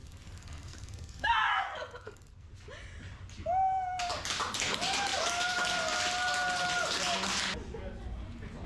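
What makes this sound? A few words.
taser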